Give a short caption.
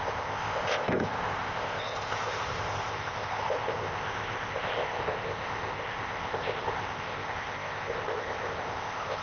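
Steady rumble of motor-vehicle noise.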